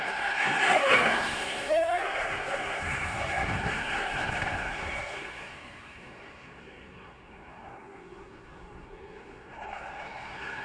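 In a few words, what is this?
RC boat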